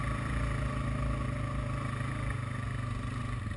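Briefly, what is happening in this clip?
ATV engine running steadily while the quad is ridden over sand and tundra.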